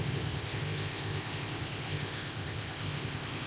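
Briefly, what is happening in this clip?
Jensen Interceptor Mk II's Chrysler big-block V8 idling steadily, its exhaust steaming as it warms up from cold.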